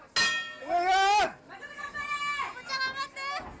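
Loud shouting voices: a sudden yell about half a second in and a long rising shout around one second, followed by several shorter calls.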